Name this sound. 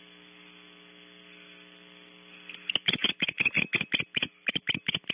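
barn owl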